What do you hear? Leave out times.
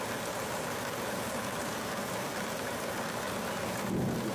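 Heavy hail and rain pouring down in a dense, loud hiss.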